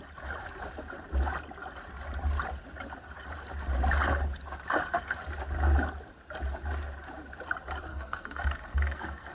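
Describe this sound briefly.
Water splashing and slapping irregularly against the bow of a small wooden sailing dinghy moving under sail through a chop, with wind rumbling on the microphone. A few harder slaps stand out as the bow meets bigger waves.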